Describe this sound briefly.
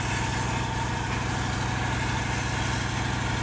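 Sand-suction dredge's engine running steadily at constant speed while it drives the pump drawing sand and water through the suction hose.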